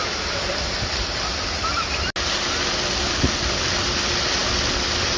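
Fountain jets splashing steadily into a shallow plaza pool, an even rush of falling water. The sound cuts out for an instant about halfway through.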